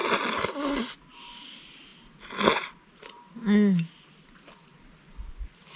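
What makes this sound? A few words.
noodle slurping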